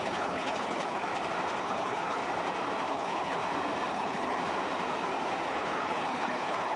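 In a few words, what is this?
steam train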